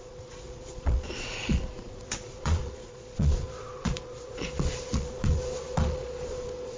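Irregular light knocks and taps from a small toy doll being bumped along and handled, a few of them sharper and louder, with a faint steady hum underneath.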